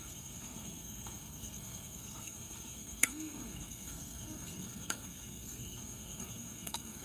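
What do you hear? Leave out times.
Metal ladle clinking now and then against the steel pan and the glass serving bowl while rasmalai is spooned out: a few sharp clicks.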